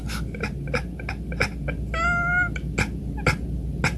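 A single short, high, steady-pitched call, like a cat's meow, lasting under a second about two seconds in, among scattered faint clicks.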